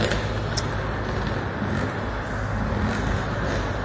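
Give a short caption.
Steady motor-vehicle noise: an even low drone under a broad hiss, with no revving.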